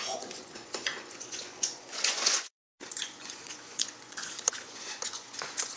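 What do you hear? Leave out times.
Close, faint crunching and chewing of food: scattered small crackles and clicks.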